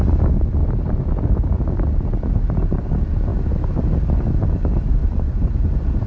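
Road and wind noise inside a moving car's cabin: a steady low rumble with scattered light clicks and rattles.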